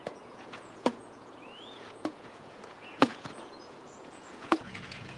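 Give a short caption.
Racket strikes in a rally.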